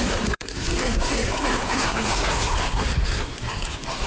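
Steady rushing noise of wind and water in an open boat on a choppy lake, with a faint voice under it. The sound drops out abruptly for an instant about half a second in.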